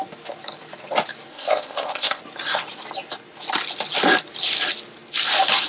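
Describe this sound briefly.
Clear plastic packaging crinkling and rustling in irregular bursts as a boxed hair tool is unwrapped and handled.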